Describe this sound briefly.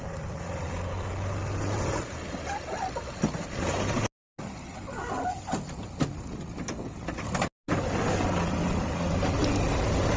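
JCB backhoe loader's diesel engine running and revving under load, with knocks and clatter as soil is tipped from the front bucket into a lorry. It is heard in three cut-together stretches that break off abruptly.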